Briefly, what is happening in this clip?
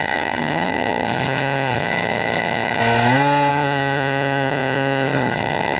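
Motorcycle engine at full effort on a track, close to an on-bike camera.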